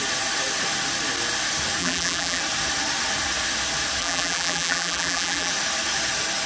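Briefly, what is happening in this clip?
GWR Modified Hall steam locomotive 7903 Foremarke Hall standing with steam escaping, a steady, even hiss.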